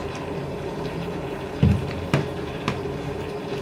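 Cooking oil pouring in a thin stream into a steel saucepan, over a steady low hum. A dull thump comes just under two seconds in, followed by a couple of light clicks.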